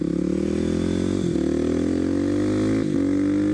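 Kawasaki KLX supermoto's single-cylinder engine accelerating away from a stop: the revs rise, drop at an upshift about one and a half seconds in, rise again, drop at a second upshift about three seconds in, then hold nearly steady at cruising speed.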